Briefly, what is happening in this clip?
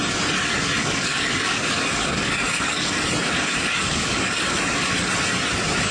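Train hauled by the Peppercorn A1 Pacific steam locomotive 60163 Tornado, running at speed as heard from an open carriage window behind it. A loud, steady rushing hiss of steam and air with no clear beat.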